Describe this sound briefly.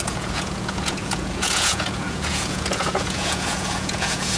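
A person chewing a big bite of a sandwich on crusty Dutch Crunch bread, soft crackly mouth noises over a steady low hum.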